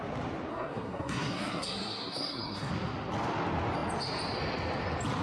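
Volleyball rally in a large echoing gym: the ball is struck sharply about three times, roughly two seconds apart, with short high shoe squeaks on the court floor in between, over a steady hall din.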